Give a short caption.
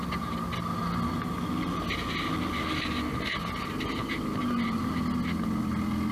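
Stock car engines running and revving as the race cars roll out past, the engine note rising and falling several times over a steady high whine.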